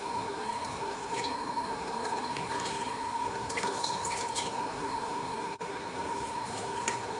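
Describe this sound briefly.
Liquid poured from a glass bottle trickling and splashing onto salmon steaks in a stainless steel pan, with scattered drips.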